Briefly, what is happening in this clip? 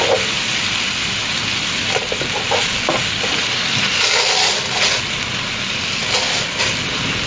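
A stone pestle pounding garlic, ginger and onion in a stone mortar, a run of sharp knocks.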